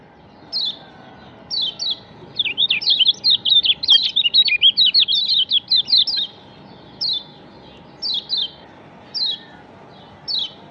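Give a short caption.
Lombok yellow white-eye (kecial kuning, a Zosterops) calling loudly.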